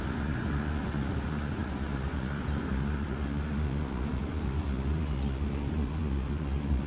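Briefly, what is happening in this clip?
Steady low rumble of background road traffic.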